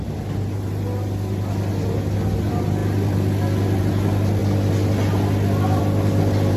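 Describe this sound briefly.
Washing-powder packing machine running, with its weigher feeding powder.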